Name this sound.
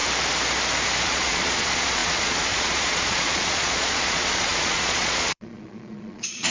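static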